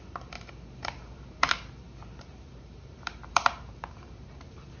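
Scattered light clicks and taps of a small screwdriver working the screws in a Garmin Drive 51 LM's plastic back case, with the sharpest clicks about one and a half seconds in and again about three and a half seconds in.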